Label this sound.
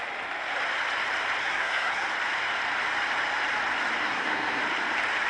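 crowd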